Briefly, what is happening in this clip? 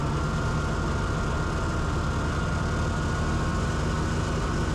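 Snowmobile engine running at a steady cruising speed, with a steady high whine over its low drone.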